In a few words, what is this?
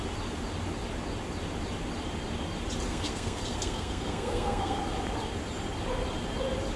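pigeon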